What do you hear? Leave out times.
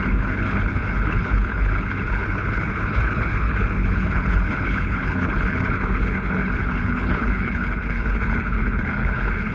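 Snowmobile running at a steady riding speed. Its engine note holds nearly level, with small shifts in pitch.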